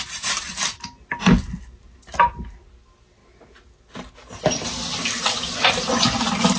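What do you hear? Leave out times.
Plastic packaging crinkling and tearing as a salmon fillet is unwrapped.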